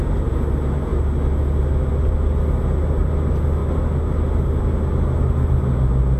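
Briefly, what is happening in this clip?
Car driving along a road, heard from inside the cabin: a steady low engine and road rumble whose pitch shifts a couple of times as the speed changes.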